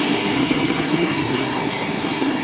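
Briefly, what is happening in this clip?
CNC lathe running its program with the door open: the spindle turns the workpiece while the tool cuts, giving a steady machining whir and hiss with a whining tone that slowly falls in pitch.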